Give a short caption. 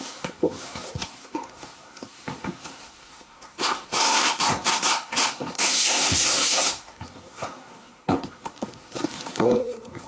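Bubble wrap rustling and crinkling in loud bursts as a stainless steel pan is wrapped by hand, mixed with cardboard boxes being handled and slid.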